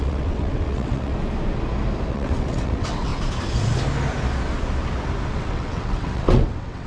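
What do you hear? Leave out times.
Street ambience with steady traffic noise and a low rumble.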